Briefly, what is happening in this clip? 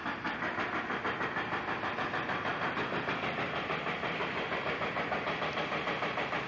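Heavy construction machinery at a demolition site pounding in a fast, even rhythm.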